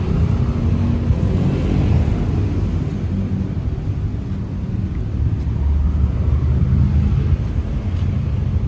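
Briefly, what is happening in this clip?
Road traffic on wet asphalt: motorcycles and cars passing close by.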